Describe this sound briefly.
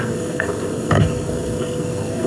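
Yogurt being sucked noisily out of a plastic squeezy pouch through its spout.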